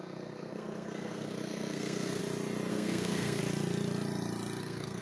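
An engine running steadily with a low, even hum. It grows louder around the middle and eases off near the end.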